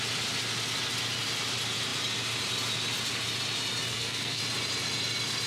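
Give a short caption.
Belgian series 59 diesel locomotives running steadily with a low engine hum as they haul a ballast train, under an even hiss.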